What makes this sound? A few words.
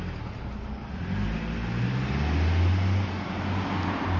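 car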